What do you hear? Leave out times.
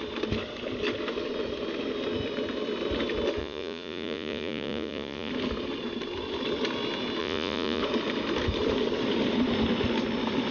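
A 1/6-scale Armortek Tiger I model driving on its metal link tracks: the 24-volt electric drive motors and gearing whir and the tracks clatter. The tracks are running slack, with a link too many on each side.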